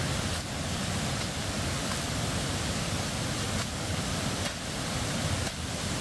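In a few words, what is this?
waterfall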